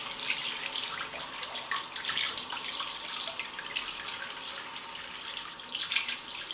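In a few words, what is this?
water tap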